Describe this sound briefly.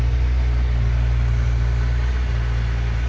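Kawasaki Versys 1000's inline-four engine idling steadily, a constant low, even running note.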